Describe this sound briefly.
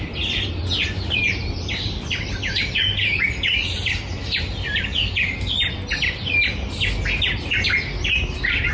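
Dawn chorus: many birds chirping and calling over one another in a dense, continuous stream of short high chirps.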